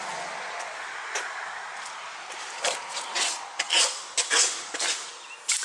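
A cluster of sharp clicks and knocks from about three seconds in: an exterior door's handle and latch being worked as the door is opened and stepped through, over a steady hiss that eases off in the first second.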